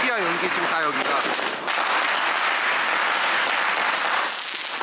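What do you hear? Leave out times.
Firecrackers and small fireworks going off in quick succession, a dense, near-continuous crackle of overlapping bangs with a few short lulls, and rockets bursting overhead.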